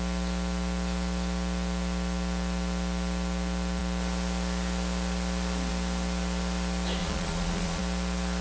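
Steady electrical mains hum with a faint hiss from the sound system, unchanging throughout; no piano is heard.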